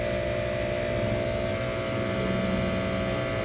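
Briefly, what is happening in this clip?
Steady electrical hum of aquarium equipment.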